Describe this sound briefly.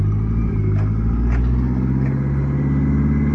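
TCM FG15N18C forklift's dual-fuel engine running as the forklift is driven, its pitch rising and falling with the throttle several times, with a few sharp clicks.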